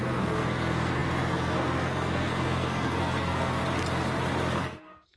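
Tractor's diesel engine running steadily under load while pulling a disc harrow through the soil. It cuts off abruptly about four and a half seconds in.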